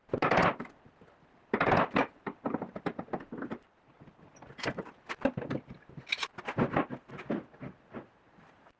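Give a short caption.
Clattering knocks and clicks of wood and metal hand tools and bar clamps being handled on a workbench.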